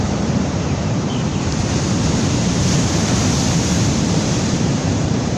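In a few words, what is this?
ocean waves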